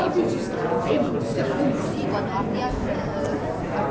Rotterdam, Westblaak, Cinerama Lounge - Cinerama Lounge
People having drinks & after-movie talks, in the lounge of the Cinerama movie theater.
Rotterdam, The Netherlands, March 2010